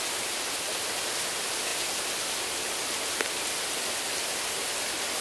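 Heavy rain pouring down in a downpour, a steady, even hiss.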